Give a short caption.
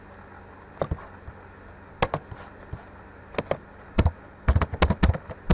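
Computer keyboard keys being typed: a few scattered clicks.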